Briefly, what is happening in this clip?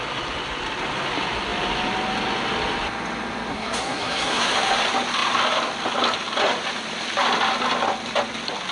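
Heavy diesel earthmoving machinery at work: an engine running steadily.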